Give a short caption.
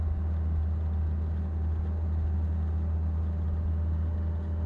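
Steady low drone of a road vehicle's engine and tyre noise, heard from inside the cab while driving along.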